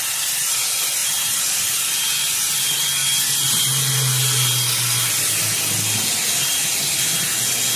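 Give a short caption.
Hedge trimmer running steadily with its blades cutting.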